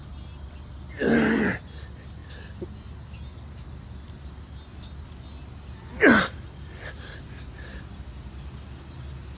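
A man's two hard breaths of exertion during push-ups, about five seconds apart: a half-second rushing exhale, then a shorter grunt that falls in pitch. A steady low hum lies beneath.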